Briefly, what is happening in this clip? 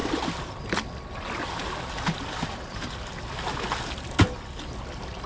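Water splashing and sloshing in several short bursts over a steady low rumble and a faint steady whine.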